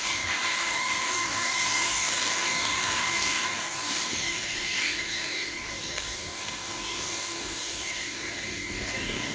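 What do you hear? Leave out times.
Water from a fire hose hissing onto burning dry reeds and grass, raising steam, over the steady hum and whine of a running fire-engine pump.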